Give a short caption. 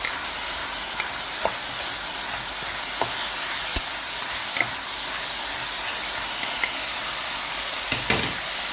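Frying pan sizzling steadily as Chinese kale, holy basil and spring onions stir-fry.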